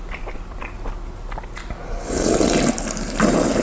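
A person slurping leftover cold naengmyeon broth straight from a stainless steel bowl. There are a few light clicks as the bowl is lifted, then two long, loud slurps from about halfway in.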